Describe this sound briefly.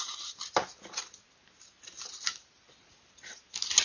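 A flexible LED light strip with adhesive-tape backing being pulled off its plastic spool by hand, giving irregular crinkling, rasping and small clicks.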